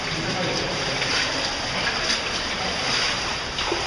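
Steady rush of running water in a cave streamway, with a few faint splashes from cavers wading through it.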